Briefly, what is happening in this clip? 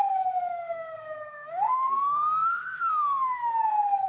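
Wailing siren.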